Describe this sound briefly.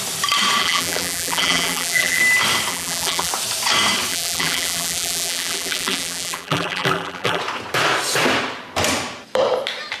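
Dishes and cutlery clattering as a dishwasher is unloaded: plates, bowls and utensils clink against each other and the wire racks, with short ringing clinks among the clatter.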